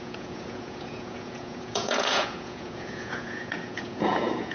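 Small steel parts clinking: the spring-loaded detent pin and its spring from a lathe's power-feed mechanism handled at a bench. A sharp metallic click with a brief rattle about one and a half seconds in is the loudest, followed by light ticks and a softer scraping rattle near the end.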